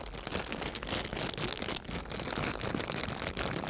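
A sealed toy wrapper crinkling as it is handled and squeezed, with a dense run of small irregular crackles and rustles.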